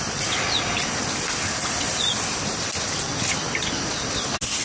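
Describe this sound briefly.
Hands mixing a wet mixture in a metal bowl, with a few sharp clicks and several faint high chirps.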